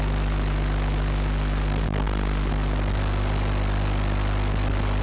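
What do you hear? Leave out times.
Loud steady electrical buzz and hiss on the audio channel of a mini quad's analog video link, as recorded by the FPV goggles' DVR.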